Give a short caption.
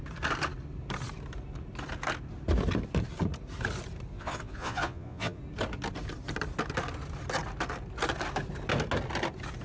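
Hot Wheels blister-carded toy cars being handled and hung back on metal peg hooks: plastic blisters and cardboard cards click, rattle and knock at an uneven pace.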